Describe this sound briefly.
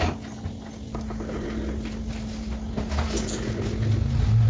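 Sharp clicks and light knocks of an electric drip coffee maker, its parts and containers being handled while coffee is prepared, in two clusters, over a steady low hum.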